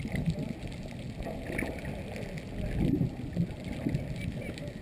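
Muffled water sloshing and gurgling around an underwater camera just below the surface, a low steady wash with a few faint short blips.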